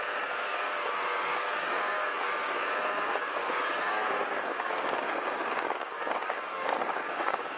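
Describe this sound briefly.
Snowmobile engine running hard at speed, its pitch wavering up and down with the throttle.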